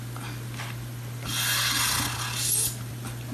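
A steady low hum, with a breathy, rustling noise about one and a half seconds in that lasts roughly a second.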